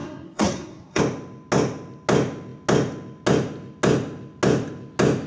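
Hammer striking a steel punch held against the end of a Ford Five Hundred's seized rear axle shaft in the wheel hub: ten even blows, about two a second, each with a short metallic ring. The blows are driving the stuck axle splines free of the hub.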